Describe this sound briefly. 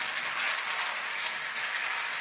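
Battery-powered toy electric train running round its track.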